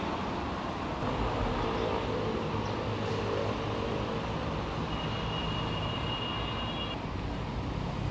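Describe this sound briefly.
Steady road traffic noise, a continuous rumble and hiss with faint engine hums in it.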